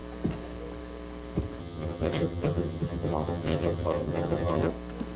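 Steady electrical mains hum, with scattered small knocks, taps and rustles of products being handled in a cardboard box, most of them in the second half.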